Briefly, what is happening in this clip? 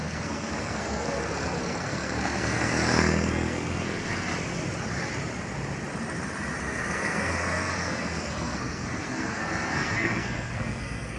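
Road traffic: motorcycles and cars, with a minibus and a light truck among them, driving past one after another.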